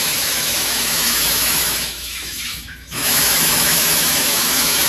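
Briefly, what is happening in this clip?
Shower running, water spraying steadily onto tiled walls.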